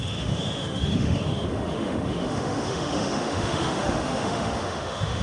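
Wind buffeting the microphone over a low rush of surf on the beach. A thin series of short, high chirps repeats about three times a second.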